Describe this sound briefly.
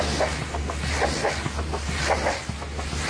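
Pressure washer spraying a water jet across a truck's metal cab panels, an uneven spattering hiss that rises and falls as the lance moves, over the steady low hum of the pressure-washer pump motor.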